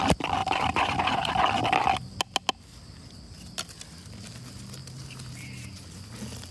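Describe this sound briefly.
A wooden stick stirring acid into fresh rubber latex in a collection cup, with scattered taps and scrapes against the cup.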